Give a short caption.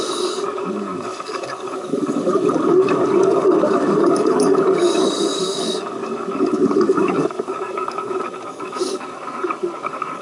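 Scuba diver breathing through a regulator underwater.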